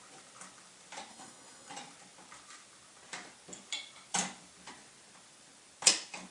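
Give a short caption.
Scattered light clicks and ticks of a screwdriver working the screws of a plastic smoke-alarm mounting plate on a ceiling electrical box, with small plastic knocks.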